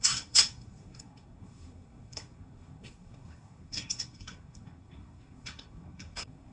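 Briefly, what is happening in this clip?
Small metal clicks and scrapes as bolts and a hex key are handled against the metal frame of a white mesh rack during assembly.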